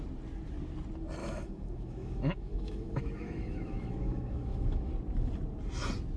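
Steady low road and engine rumble inside a moving car's cabin, with a couple of brief hissy bursts.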